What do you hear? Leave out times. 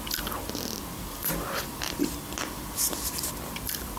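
Mouth sounds of eating a chocolate-coated Magnum ice cream bar: bites and crunches of the chocolate shell and chewing, heard as irregular sharp clicks.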